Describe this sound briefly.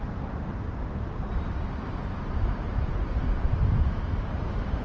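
City street ambience: a steady low rumble of traffic and wind on the microphone.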